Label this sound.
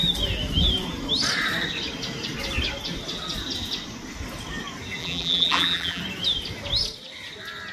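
crow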